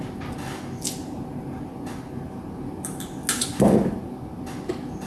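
Salak (snake fruit) flesh being pulled apart and handled with small faint clicks, then one loud bite into the crisp fruit about three and a half seconds in.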